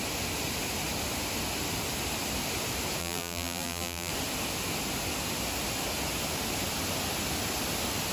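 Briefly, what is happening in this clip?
Waterfall plunging down a rock face into a pool: a steady, even rush of falling water.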